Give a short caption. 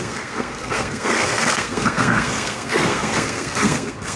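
Hands digging through plastic-wrapped spray-foam packing in a cardboard box: an irregular crinkling and rustling of plastic film and foam, with small bumps.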